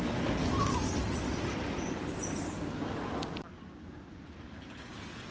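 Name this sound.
roller coaster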